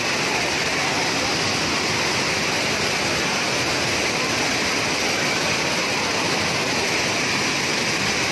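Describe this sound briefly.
Waterfall pouring over rock ledges into a shallow pool, a steady, unbroken rush of falling water.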